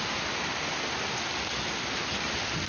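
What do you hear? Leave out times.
Rain falling steadily, a constant hiss with scattered drop taps.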